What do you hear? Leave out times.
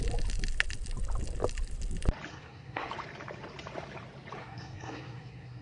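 Water bubbling, sloshing and rushing against an underwater camera, in several short clips that cut in and out abruptly, with occasional clicks.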